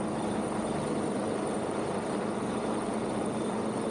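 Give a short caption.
Fire department helicopter flying past, its rotor and engine noise running steadily.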